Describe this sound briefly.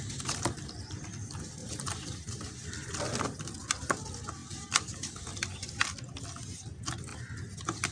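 A block of gritty red dirt crumbled by hand over a tub of water.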